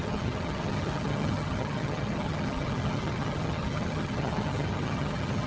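Steady low hum with an even hiss of background noise, unchanging throughout.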